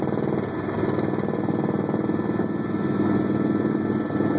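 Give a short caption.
Helicopter engine and rotor noise heard from inside the cabin: a steady drone with a faint high whine.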